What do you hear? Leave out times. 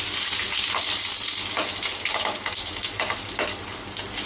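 Hot oil in a nonstick frying pan sizzling and crackling as banana-leaf-wrapped fish parcels are laid into it one after another.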